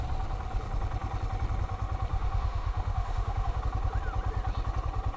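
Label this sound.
motorcycle engine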